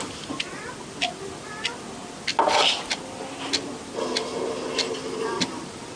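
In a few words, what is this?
clock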